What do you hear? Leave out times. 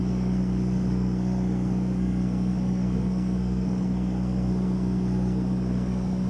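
Automatic girth welding carriage running along a tank seam.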